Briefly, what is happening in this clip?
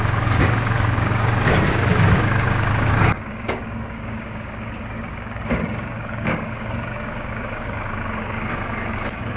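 Diesel engines running: a JCB 3DX backhoe loader, and a New Holland 4710 tractor, both driving and ticking over.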